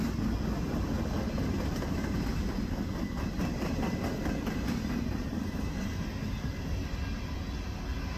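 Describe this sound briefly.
Norfolk Southern double-stack intermodal freight train rolling past at close range: container-laden well cars making a steady, loud rumble, with a rapid run of wheel clicks over the rail joints.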